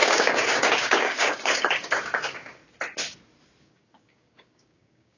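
Audience applauding in a small room; the clapping thins out and dies away about three seconds in, leaving near quiet with a few faint taps.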